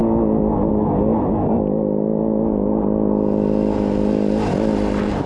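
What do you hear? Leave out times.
Yamaha off-road motorcycle engine running at fairly steady revs.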